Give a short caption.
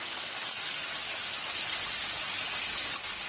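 Water dripping and trickling down a seeping cliff face in many thin streams and drops, a steady splashing hiss like rain.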